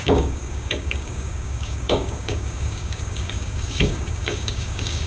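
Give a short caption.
Light, irregular clicks and taps as a steel ice pick shaft, a brass handle and a plastic handle are picked up and set down on a padded bench mat.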